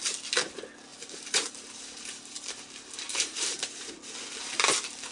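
Plastic packaging being crinkled and torn by hand as a package is unwrapped: irregular crackles and rustles, with sharper tears about one and a half seconds in and near the end.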